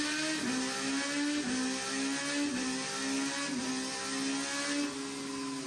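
2005 Yamaha YZF-R6's inline-four engine, fitted with Lextek headers and silencer, running on a rolling-road dyno. Its pitch holds steady and dips briefly about once a second, then comes straight back up.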